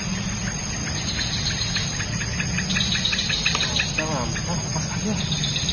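Insects chirping: a steady high drone with rapid pulsed chirps through the middle, over a constant low rumble.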